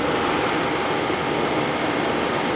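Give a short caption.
Comfort Aire 15,100 BTU window air conditioner running steadily, its GMCC compressor and its fan on low speed making an even running noise with a few faint steady tones. It sounds really nice: the unit is working and cooling.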